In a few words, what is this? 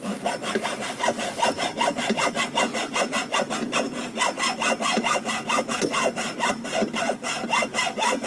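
hacksaw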